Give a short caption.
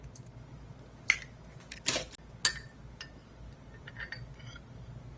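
Kitchen food-prep handling sounds.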